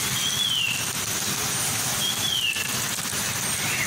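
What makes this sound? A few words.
animal call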